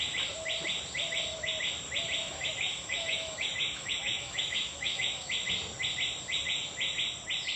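Nature ambience of insects and a bird: a rhythmic insect trill pulsing about four times a second over a steady high insect whine, with a bird's short falling whistled notes about once a second.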